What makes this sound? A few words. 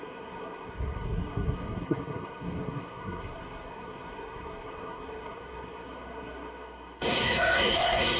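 diesel locomotive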